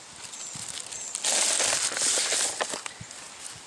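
Plastic bag crinkling for about a second and a half as a hand scoops and sprinkles diatomaceous earth powder, ending in a few sharp clicks.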